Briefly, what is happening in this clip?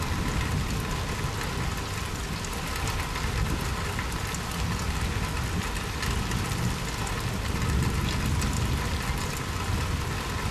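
Steady rain falling, recorded with a Blue Yeti microphone, with scattered drops ticking now and then. A low rumble swells and fades a few times underneath.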